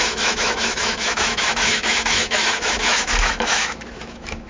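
Sandpaper rubbed by hand over cured resin on fibreglass cloth covering a balsa model airplane fuselage: quick back-and-forth sanding strokes, about four or five a second, stopping about three and a half seconds in.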